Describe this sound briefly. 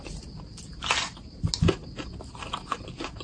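Close-miked chewing of crispy fried samosa, with crunches and wet mouth sounds, sped up to double speed.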